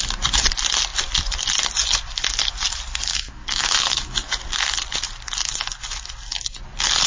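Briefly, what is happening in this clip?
Dried clay figures coated in nail polish being squeezed and kneaded by hand, the hard shell crunching and crackling as it breaks up into soft clay. The crackling comes in rapid, irregular clusters.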